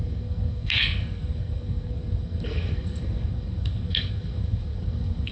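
Snooker cue tip striking the cue ball with one sharp click about half a second in, followed by a few quieter clicks of balls knocking against each other and the cushions.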